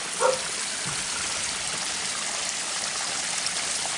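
Small pump-fed backyard waterfall running, water splashing steadily into the pond below.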